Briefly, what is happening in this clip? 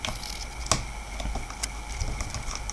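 Light, scattered clicks and taps of hands handling a thin laptop LCD panel, pulling back the tape along its edge and shifting the panel on a work mat.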